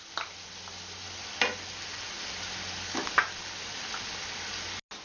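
Chopped onion, capsicum and sauces sizzling in hot oil in a frying pan as a wooden spatula stirs them, knocking and scraping against the pan a few times.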